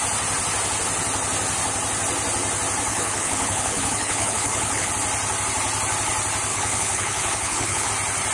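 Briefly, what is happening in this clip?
Sawmill band saw running and cutting through round logs, a steady machine hum with a constant high hiss.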